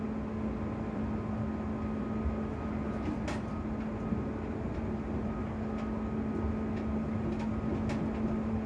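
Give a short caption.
Cabin running sound of a JR East 205 series 600 electric multiple unit cruising: steady rumble of the wheels on the rails under a constant low hum.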